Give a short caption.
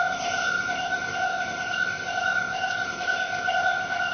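Japanese level-crossing warning bell ringing in a steady, pulsing "kan-kan" while the barriers are down.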